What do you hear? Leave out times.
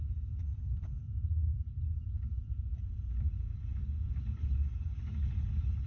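GM 12-bolt open differential on a 1969 Chevelle with the rear wheels off the ground: a steady low rumble that slowly grows louder.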